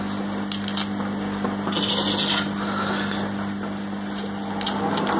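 Hands handling a pen laser pointer and tape, giving faint small clicks and a brief rustle a little over one and a half seconds in, over a steady low electrical hum.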